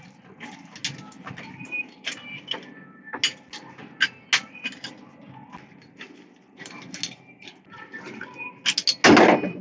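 Copper refrigeration tubing and fittings clicking and tapping against each other as they are handled and fitted together, over a low steady hum. One loud knock near the end.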